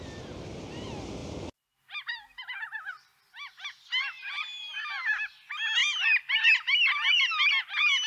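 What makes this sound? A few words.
gull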